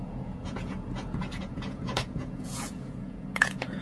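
Felt tip of a Posca paint marker scratching faintly across card as a word is written, with a short sharp click about three and a half seconds in as a marker is handled.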